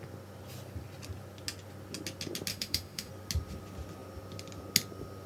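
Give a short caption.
Scrabble letter tiles clicking as they are shuffled along a tile rack, faint and irregular.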